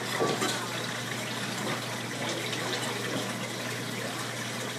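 A knife chopping freshwater eel on a plastic cutting board, a few faint taps over a steady rushing background noise.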